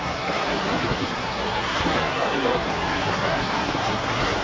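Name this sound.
river rapids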